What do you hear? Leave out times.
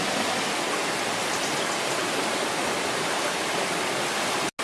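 Stream water rushing steadily over rocks.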